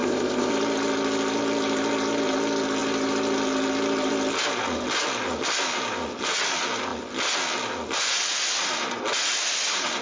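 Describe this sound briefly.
Kawasaki Z1000 inline-four running on Arrow Race-Tech header pipes with no end cans, painfully loud: it idles.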